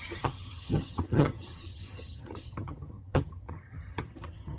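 Knocks and light clicks of something being handled. Two heavy thumps come about a second in, and a sharp knock comes near three and a half seconds.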